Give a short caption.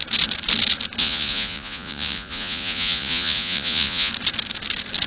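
Wind rushing over the microphone of a moving motorcycle, with its engine running steadily underneath at a constant cruising pace.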